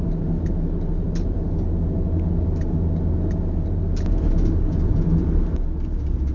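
Road and engine noise heard inside a moving car on an expressway: a steady low rumble, with faint ticks and clicks now and then.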